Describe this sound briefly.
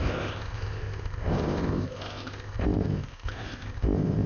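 KTM RC sportbike's single-cylinder engine revving hard in several surges as the rear tyre spins on loose dirt and grass, the bike struggling to climb a steep slope.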